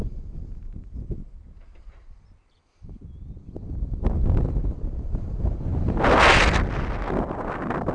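Wind buffeting the microphone of a camera on a swinging jump rope: a gusty low rumble that drops briefly about two and a half seconds in, then builds to a loud hissing rush about five and a half to six and a half seconds in.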